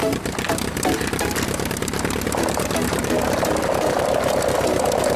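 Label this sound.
engine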